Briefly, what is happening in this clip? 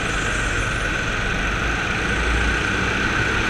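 Racing go-kart at speed on an indoor concrete track, heard from the driver's seat: a steady high motor whine over tyre and chassis noise, swelling and easing gently through the corners.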